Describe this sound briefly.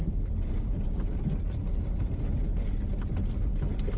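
Car driving over a rough dirt road, heard from inside the cabin: a steady low rumble of engine and tyres, with scattered small knocks and rattles from the bumps.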